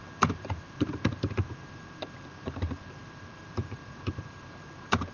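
Computer keyboard being typed on: irregular clusters of key clicks with short pauses between them, a couple of louder keystrokes about half a second in and near the end.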